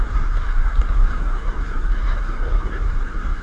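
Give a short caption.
River water rushing over shallow rapids as a steady hiss, over a constant low rumble.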